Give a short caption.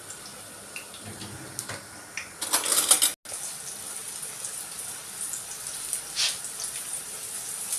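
Eggplant strips frying in oil in a pan.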